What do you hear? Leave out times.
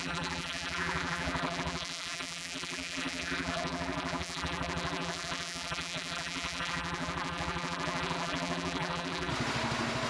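Homemade table circular saw ripping firewood logs lengthwise, over the steady running of the engine that drives it. Spells of hissing cutting noise come and go as the blade bites into the wood and the log is pushed through.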